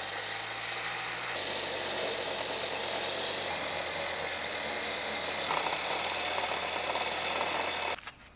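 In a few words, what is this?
concrete saw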